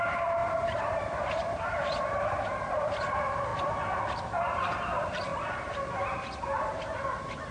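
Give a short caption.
A pack of rabbit hounds baying while running a rabbit: several voices overlap in a steady, faint chorus of howls and short yelps.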